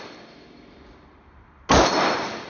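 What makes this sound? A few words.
pistol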